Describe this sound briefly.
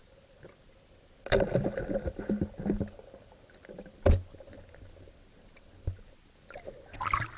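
Muffled underwater sound of a diver spearfishing in a river, heard through a waterproof camera.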